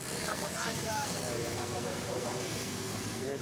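A stream of motorcycles and scooters passing close by, their small engines running in a steady dense rumble, with indistinct voices of people talking over it.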